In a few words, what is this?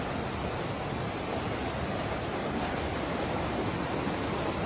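river rapids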